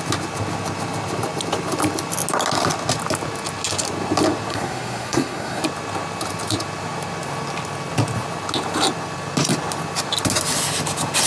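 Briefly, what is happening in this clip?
Light metallic clicks, taps and scrapes of nut drivers and small parts as a Fiat 126 BIS starter motor is unscrewed and taken apart by hand, its solenoid, plunger and spring coming off. The clicks are irregular, with a few louder knocks scattered through.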